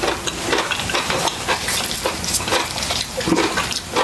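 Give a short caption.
Close-miked chewing and mouth sounds of a person eating grilled chicken, with many small clicks throughout.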